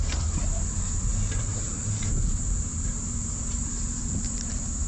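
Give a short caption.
Drain jetter's engine running steadily with the hiss of high-pressure water.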